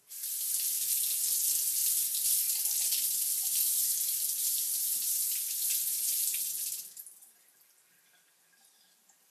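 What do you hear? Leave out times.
Scrubbing of a small stainless steel tool with a Scotch-Brite scouring pad, ending in a short run of rapid back-and-forth strokes.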